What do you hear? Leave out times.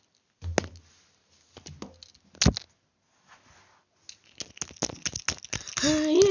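Handling noise on a phone's microphone: scattered taps and a couple of knocks.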